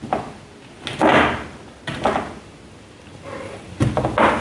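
A few short knocks and bumps, most likely from the cats moving against the plastic playpen. The loudest comes about a second in, and another sharp one near the end.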